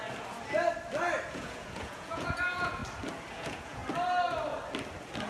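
Shouted drill calls from a squad of marching cadets, a few drawn-out voiced calls spaced a second or two apart, over the shuffle and tap of their marching footsteps.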